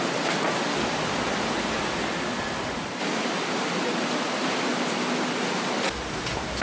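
Steady hiss of outdoor background noise with a low rumble that comes and goes. There are a few light clicks and a single sharp tap near the end.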